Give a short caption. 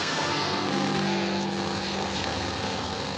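Two-stroke chainsaw engine revving up and down.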